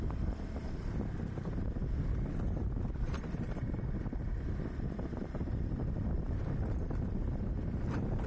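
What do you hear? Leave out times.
Motorcycle engine running steadily while riding along a rough, cracked concrete road, with wind rumbling on the microphone.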